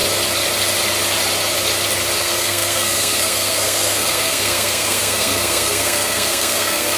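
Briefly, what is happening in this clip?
Steady bubbling and hiss of a pot of khichdi liquid boiling on the stove, with a constant low hum underneath.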